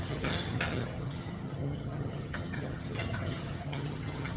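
Cutlery and china clinking now and then in a dining room, over a steady low hum and faint background chatter.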